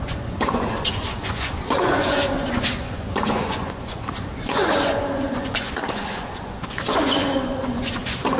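Tennis rally on a hard court: about seven racket strikes on the ball, one roughly every second and a half. Each strike comes with a player's short grunt that falls in pitch.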